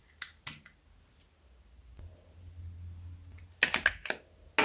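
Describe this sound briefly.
Hard plastic clicking and crackling as a round white plastic container is gripped and handled.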